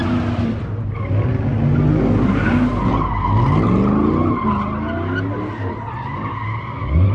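Pickup truck doing a burnout: tyres spinning and squealing on pavement while the engine revs rise and fall again and again.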